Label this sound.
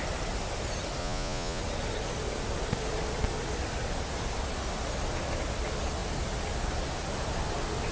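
wood pigeon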